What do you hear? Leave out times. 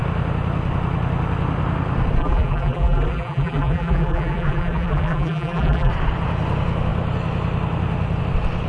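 Wind rushing over the microphone and road noise from a motorcycle riding through town, with its engine running underneath.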